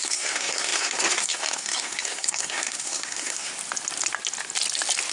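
Fries deep-frying in hot sunflower oil: a steady sizzle with many sharp crackles and pops.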